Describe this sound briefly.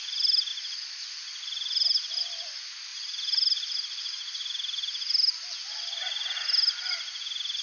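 Insects chirping in a steady repeating pattern.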